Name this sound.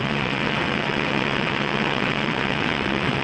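truck engine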